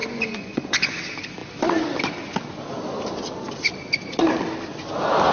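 Tennis rally on a hard court: crisp racket strikes on the ball roughly a second apart. Near the end the crowd noise swells as the point is won.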